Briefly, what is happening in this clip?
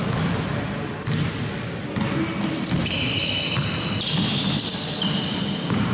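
Basketball being dribbled on a hardwood gym floor.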